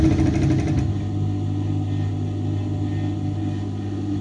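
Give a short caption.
Sewing machine stitching in two short runs.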